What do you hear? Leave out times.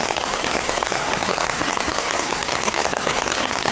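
Steady rain falling, a dense spray of small drop ticks over a continuous hiss, with no pause or change.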